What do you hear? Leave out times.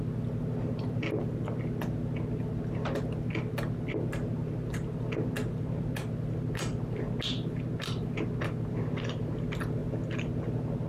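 A person biting into and chewing a lettuce-and-cucumber sandwich, faint throughout.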